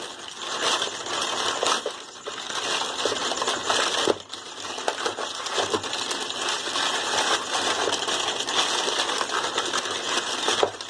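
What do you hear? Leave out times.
Crinkly plastic packaging crackling and rustling without letup as hands work open a clear outer bag of wrapped Oreo cookie packs, with a few brief pauses.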